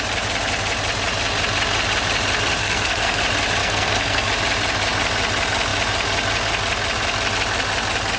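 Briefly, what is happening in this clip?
The 1957 Ford Thunderbird E-code's 312 V8, fed by two four-barrel carburetors, idling steadily, heard from over the open engine bay.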